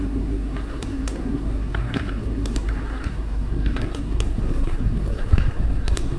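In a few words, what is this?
computer keyboard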